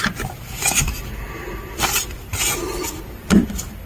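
Baseball trading cards being handled: faint slides and rustles of cards against one another. About three and a half seconds in there is a sharp tap as the stack is set down on the table.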